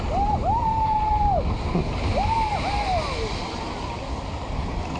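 Wind buffeting the microphone and the steady rumble of a Steeplechase horse car running along its steel track. Two long, drawn-out shouts from riders rise and fall in the first half.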